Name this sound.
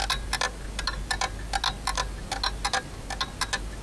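clock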